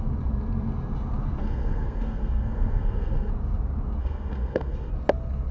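Steady low road and engine rumble inside a moving car's cabin. Near the end a turn-signal indicator starts ticking, three even ticks about half a second apart.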